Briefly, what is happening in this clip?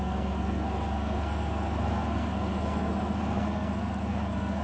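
Cummins NHC250 inline-six diesel in an M939A1 military truck idling steadily, a deep even hum with no change in speed.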